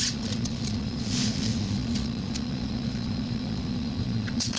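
Homemade coilgun fired by touching its bare wire lead to a 12-volt lead-acid battery terminal: a quick cluster of sharp clicks near the end as contact is made. A steady low hum runs underneath.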